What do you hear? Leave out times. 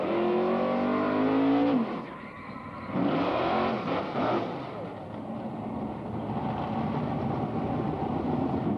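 A pickup truck's engine revving hard and accelerating, its pitch climbing and dropping several times through the run.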